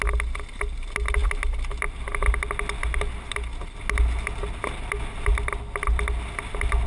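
Mountain bike rattling over a rough dirt trail at speed: a rapid, irregular string of knocks and clicks, over a steady low rumble of wind on the helmet-mounted microphone.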